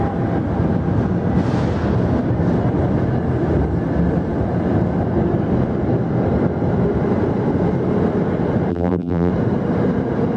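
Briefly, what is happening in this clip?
New Jersey Transit train moving along a station platform.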